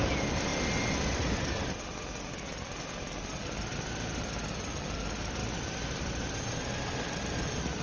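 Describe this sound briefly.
Engine sound revving up and down again and again, a whine that slowly rises and falls in pitch.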